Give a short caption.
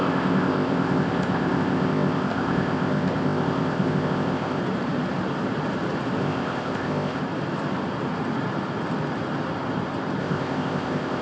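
Steady running noise inside the passenger cabin of a 700 series Rail Star Shinkansen travelling at speed through a tunnel: an even, loud rumble and rush with no changes.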